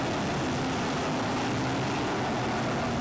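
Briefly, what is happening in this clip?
A pack of figure-eight stock cars racing, their engines blending into a loud, steady drone whose pitches shift slightly as cars pass.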